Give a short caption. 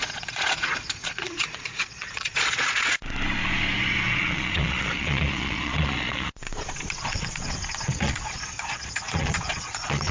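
A metal spoon clinking and scraping against a ceramic mug as a drink is stirred, in quick irregular taps.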